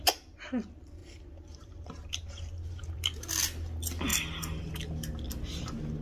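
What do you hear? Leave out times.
Close-miked eating by hand: fingers squishing and mixing rice with chicken curry on a steel plate, with wet chewing, lip smacks and crackling clicks over a low steady hum.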